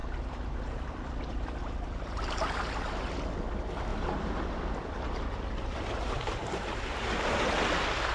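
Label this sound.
ocean waves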